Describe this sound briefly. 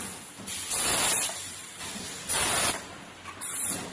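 Automatic pouch filling machine running.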